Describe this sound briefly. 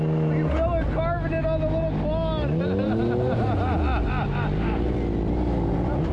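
Side-by-side UTV engine heard from the open cockpit, its pitch climbing and dropping repeatedly as it is driven over sand dunes, with wind and tyre noise throughout.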